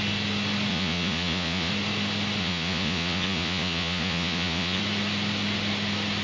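Steady hum of a running desktop workstation's fans and drives: a constant low tone under an even hiss.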